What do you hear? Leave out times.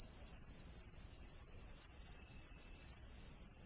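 Crickets chirping.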